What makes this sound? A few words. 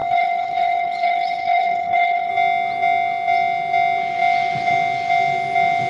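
level crossing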